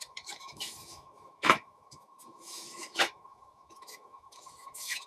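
Trading cards being handled: soft swishes of cards sliding and rubbing against each other, with two sharp clicks a second and a half apart near the middle.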